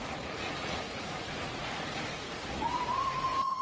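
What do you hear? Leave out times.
Achenseebahn cog-railway steam locomotive hissing steam.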